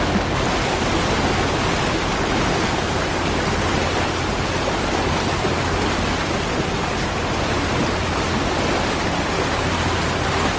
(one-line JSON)
{"title": "Faubourg Saint-Germain, Paris, France - Aurora - boat trip on the Seine", "date": "2014-08-17 12:30:00", "description": "Boat trip on the Seine, from the deck of the \"Aurora\".", "latitude": "48.85", "longitude": "2.28", "altitude": "30", "timezone": "Europe/Paris"}